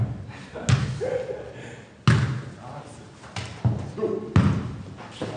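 A football being kicked, headed and bouncing on a hard indoor floor during a football tennis rally: about seven sharp thuds at irregular intervals, the loudest about two seconds in and near the end, echoing in a large hall. Players' short shouts come between the hits.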